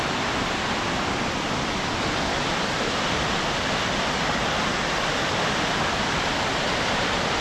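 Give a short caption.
Steady roar of a monsoon waterfall's rushing water.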